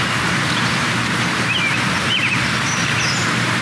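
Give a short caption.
Birds chirping in the dawn chorus.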